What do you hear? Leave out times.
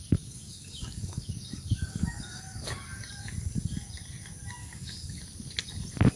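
Cat chewing dry kibble, a run of small soft crunches.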